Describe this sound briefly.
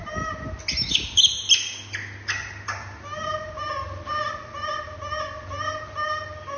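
Young macaques calling.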